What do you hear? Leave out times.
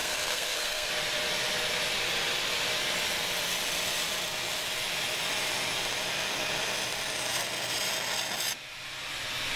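MIG welding arc laying a bead on cast aluminum, wire fed from a spool gun.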